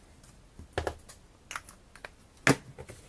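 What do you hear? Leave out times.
Paper and cardstock being handled and pressed down on a craft mat: a few scattered taps and rustles.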